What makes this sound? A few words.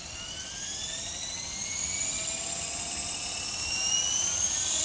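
RC helicopter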